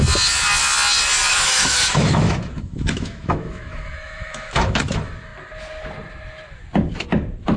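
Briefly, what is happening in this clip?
Scrap wood blocks being fitted and fastened between wooden roof purlins as soffit backing.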